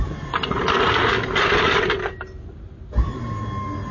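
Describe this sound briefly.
HWH slide-out system's hydraulic pump running with a steady whine as the slide room extends through a full stroke.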